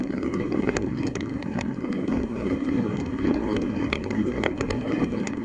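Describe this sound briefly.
Wind rushing over the microphone and the clatter of a mountain bike being ridden over rough ground, with many sharp knocks and rattles.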